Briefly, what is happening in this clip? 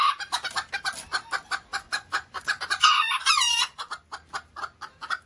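Several bantam roosters clucking in a rapid, steady patter.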